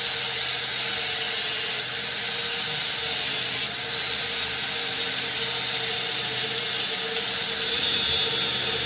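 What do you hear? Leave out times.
Angle grinder running steadily.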